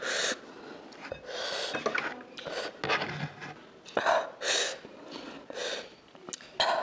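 Close-miked eating sounds: wet chewing and slurping of momo in a spicy soup with shredded carrot, in a run of short noisy mouthfuls and breaths, with a few sharp spoon clicks.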